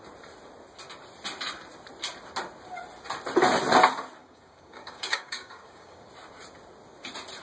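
Hands handling a wooden box on a metal trommel frame: a few separate knocks and clatters, with one louder scrape lasting under a second about three seconds in.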